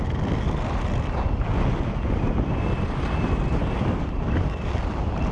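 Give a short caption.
Heavy wind buffeting the camera microphone at high skiing speed, with the skis running over hard snow beneath it. A steady, loud rush throughout.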